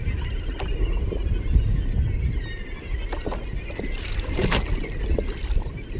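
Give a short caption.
Water lapping and sloshing against the hull of a Sea-Doo jet ski under a steady low rumble, with a few light clicks scattered through.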